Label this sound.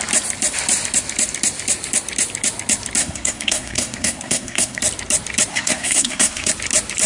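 spray bottle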